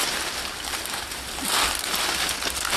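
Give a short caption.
Dry grass and leaf litter rustling and crackling as hands rake and push through it, in several surges, with the odd sharp twig snap.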